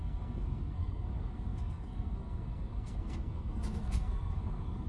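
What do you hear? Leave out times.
Steady low rumble of a semi-truck's engine and road noise heard from inside the cab while driving.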